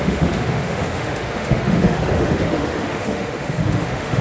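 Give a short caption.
Heavy rain pouring down in a dense, steady hiss.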